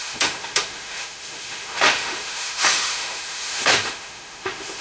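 Footsteps and knocks on a sailboat's wooden cabin floor: about five sharp thuds and taps, the loudest about three and a half seconds in.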